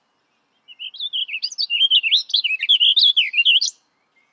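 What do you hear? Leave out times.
Warbling vireo singing.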